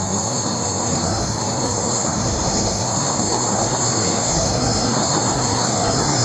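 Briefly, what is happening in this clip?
Night insects, crickets, trilling steadily in a high, unbroken chorus. Beneath them a broad low rumble grows steadily louder throughout.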